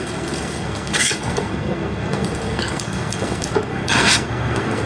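Oxy-fuel cutting torch at work on a steel plate: a steady hiss, with two short, louder rushes of noise about a second in and about four seconds in, and a few small clicks between them.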